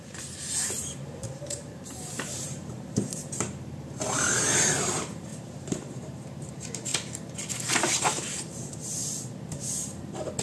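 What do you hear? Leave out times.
A sheet of A4 printer paper being handled and folded on a tabletop: irregular rustles as it is moved and fingers rub along it to press the creases, with a few longer swishes among shorter scrapes.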